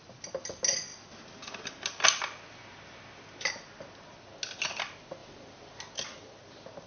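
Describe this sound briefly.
Lumps of rock sugar being placed into a glass jar of lychees, clinking against the glass and each other in irregular, separate clicks, some with a short bright ring.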